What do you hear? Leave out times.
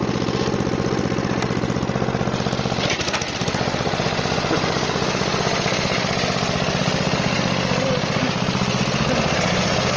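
Snapper rear-engine riding mower's small single-cylinder engine running steadily with a rapid, hard-edged beat.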